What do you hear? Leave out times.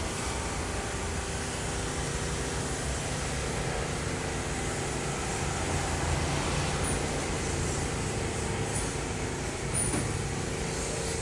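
Steady city street traffic noise: the hum of idling and passing motor vehicles, with engine drone held on long steady tones.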